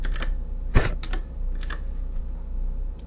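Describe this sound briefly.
Computer keyboard typing as a number is entered.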